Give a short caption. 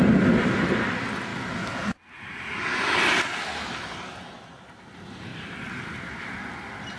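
Thunder from a severe supercell rumbling in several long rolls.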